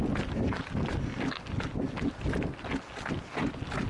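Running footfalls in a steady rhythm of about four steps a second, picked up by a microphone carried by one of two people running together.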